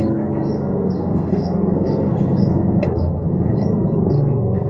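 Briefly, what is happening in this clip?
Sharp clicks and taps of a white-rumped shama pecking at crickets in a plastic feeding tub, over a steady low hum.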